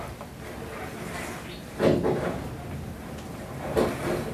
Lac de Rillé, Rillé, France - Willow on tin
In a bird hide (observatoire) under a willow tree, the wind was pushing the willow branches across the corrugated tin roof and wooden sides of the hut. The resulting sound is quite irregular and difficult to visualise.
In the background you can also hear some birds squeaking.
Recorded on a zoom H4n internal mics.
5 July 2015, 11:35